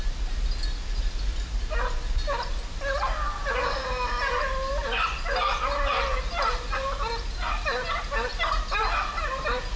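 A pack of beagles baying faintly while running a rabbit, several dogs' short yelping calls overlapping from about one and a half seconds in.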